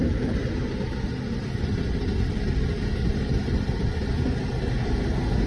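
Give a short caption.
Backhoe loader's diesel engine running steadily while the backhoe arm digs.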